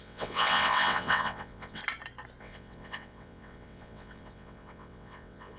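Stainless steel measuring cups clinking and clattering against each other for about a second and a half, with a single click just before and another just after. Only faint small ticks follow.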